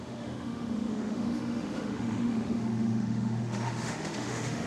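A motor vehicle's engine running close by, growing louder over the first second and easing off near the end, as it passes in the street. A short hiss comes about four seconds in.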